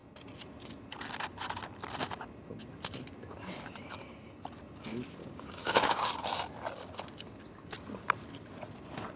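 Wedding arras coins clinking metal on metal as they are passed from hand to hand: a run of quick, sharp clinks with a bright ring, busiest about five and a half seconds in.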